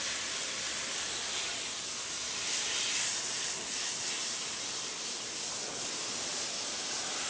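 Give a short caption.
A hose spray wand hissing as it jets water into the fins of a Polaris RZR radiator, rinsing out coil cleaner and mud.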